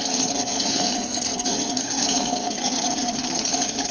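Monster truck engine running steadily at low speed as the truck rolls along, with a steady droning tone over it.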